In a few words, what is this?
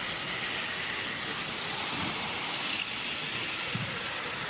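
model train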